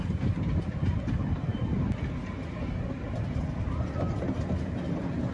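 Currumbin Express tourist train running: a loud, steady low rumble of its engine and wheels.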